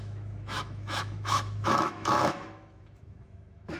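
Cordless drill boring into a solid-wood butcher-block countertop, the bit biting in a series of short, loud surges before it stops about two and a half seconds in.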